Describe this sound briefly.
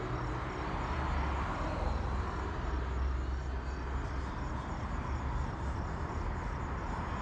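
Steady outdoor rumble like road traffic.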